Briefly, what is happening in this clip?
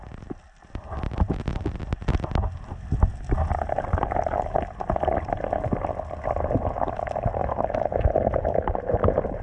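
Muffled underwater noise on a camera held under water.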